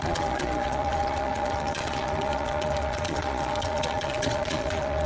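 Small single-screw oil press (YZS-150) running while pressing palm kernels: a steady hum with two high steady tones, and irregular sharp cracks and clicks, several a second, from the material being crushed in the screw barrel.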